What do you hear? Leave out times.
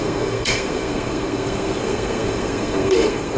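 A metal spoon knocking against a metal cooking pan while stirring a thick curry.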